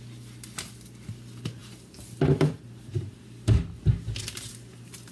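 Kitchen handling noise as a cook works with ingredients: crinkling and rustling of a seasoning packet and small clicks, with two heavier thumps about two and three and a half seconds in, over a steady low hum.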